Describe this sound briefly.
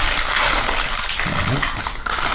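Foil wrapper of a football trading-card pack being torn open and crinkled by hand.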